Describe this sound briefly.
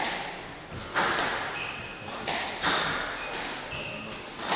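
Squash rally.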